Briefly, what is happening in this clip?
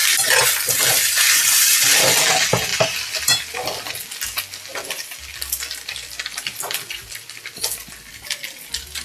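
Bibimbap rice sizzling in a hot frying pan while a metal spoon stirs and scrapes the scorched rice crust against the pan, with many short clicks and scrapes.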